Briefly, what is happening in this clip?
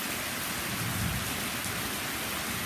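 Heavy, steady rain falling on trees and a patio during a thunderstorm.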